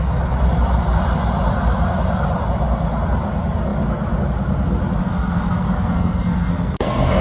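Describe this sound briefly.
Diesel truck passing on a highway: a Volvo FH tanker rig's engine and tyres making a steady drone as it drives away.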